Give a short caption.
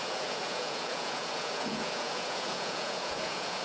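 Steady, even fan-like hiss of background noise that does not change.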